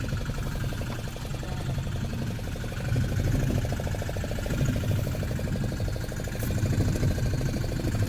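Fishing boat's engine running steadily, a continuous low, pulsing drone.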